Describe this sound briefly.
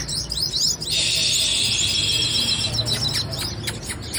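Female sunbird singing.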